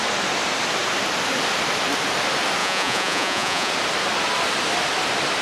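Steady, even rush of Shōmyō Falls, a 350 m waterfall, with water pouring down the cliff in a continuous roar.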